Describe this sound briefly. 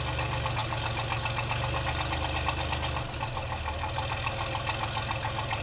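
1968 GMC pickup's 305 V6 running through its stock exhaust, heard at the tailpipe with steady, rapid exhaust pulses.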